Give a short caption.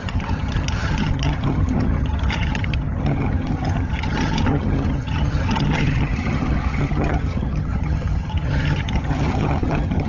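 Specialized Stumpjumper Evo mountain bike ridden along a dirt trail, heard from a handlebar-mounted camera: steady wind rush on the microphone and tyre noise, with frequent sharp knocks and rattles from the bumps.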